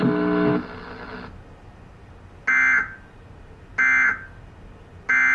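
A steady buzzing hum stops about half a second in. Then come three short, identical bursts of warbling data tones, evenly spaced about a second and a half apart: the Emergency Alert System end-of-message code that closes the test, played through a television speaker.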